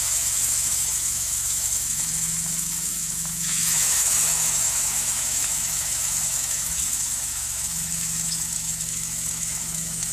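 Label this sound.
frying food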